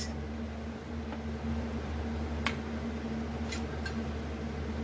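A steady machine hum with a low drone runs throughout. Over it, a steel spatula clicks against an iron kadhai a few times while stirring a bay leaf in hot oil.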